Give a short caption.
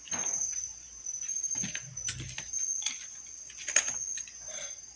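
Crickets chirping, a steady high-pitched trill with no breaks, with scattered faint clicks and knocks over it.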